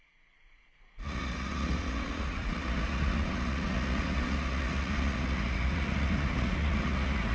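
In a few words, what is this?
dirt bike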